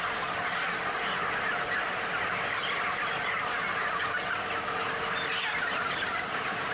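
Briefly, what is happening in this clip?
Dense, steady chorus of peeping and cheeping from thousands of young broiler chickens, a few weeks old, crowded together in a shed, over a steady hum.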